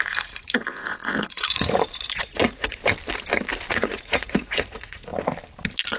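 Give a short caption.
Close-miked biting and chewing of a cream-filled dacquoise, with many small crisp crunches.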